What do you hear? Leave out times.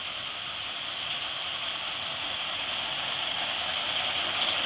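Small diesel shunting locomotive (Köf) running as it approaches along the track, growing steadily louder throughout, with a steady high whine in its sound.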